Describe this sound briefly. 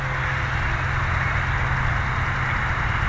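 Wind buffeting the microphone: a steady low rumble with an even hiss above it.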